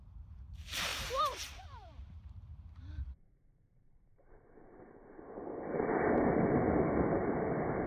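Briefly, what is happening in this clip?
Model rocket's solid-fuel motor firing at launch.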